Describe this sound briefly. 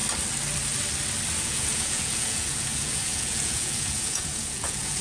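Meat, onions and vegetables sizzling on a steel flat-top griddle as metal spatulas stir and toss them. A steady hiss with a few sharp clinks of spatula on steel.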